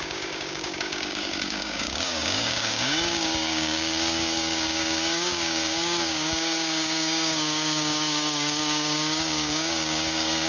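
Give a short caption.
Two-stroke chainsaw running at a low idle.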